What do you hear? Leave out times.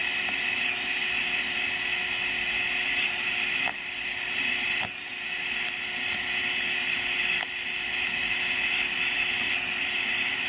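DC TIG welding arc from a torch run on a MIG welder's DC TIG setting: a steady hum.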